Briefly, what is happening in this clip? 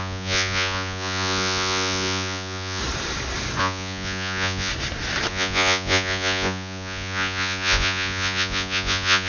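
A paper shop towel dabbed and rubbed against the bottom edges of a GoBoard box and the tabletop, blotting the seams for moisture. Faint, irregular rustles and taps.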